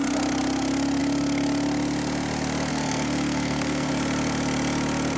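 Engine of the vehicle towing a sled on a strap, running at a steady pitch while it pulls.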